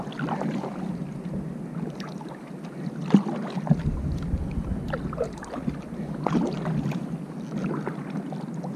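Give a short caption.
Kayak paddle dipping and splashing in the water, stroke after stroke at irregular intervals.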